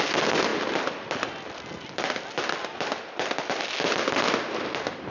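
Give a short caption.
Fireworks display: aerial shells bursting one after another.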